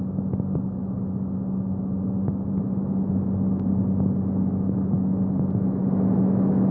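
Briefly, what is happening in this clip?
Cirrus SR22's six-cylinder piston engine and propeller droning steadily in flight, one strong low hum with overtones, with a few faint clicks.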